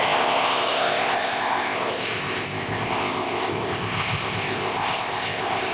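Engines of full-size demolition derby cars revving, their pitch rising and falling over a steady noisy din.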